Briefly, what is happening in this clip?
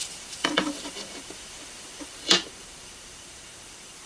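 Small scissors snipping loose wool strands off a needle-felted figure, in several short runs of quick snips with a few single clicks between them.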